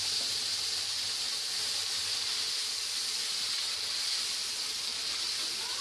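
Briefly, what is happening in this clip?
Ground tomato-onion paste frying in hot oil in a steel kadai, with a loud, steady sizzle.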